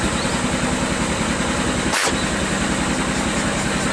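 Motor-driven grinding mill running with a loud, steady drone while grinding dried rice-field snail shells into flour, with a brief break about two seconds in.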